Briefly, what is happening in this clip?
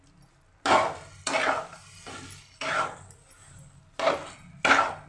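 Steel spatula scraping and knocking against a metal kadai in about ten short strokes, stirring sugar and almonds into roasted moong dal paste.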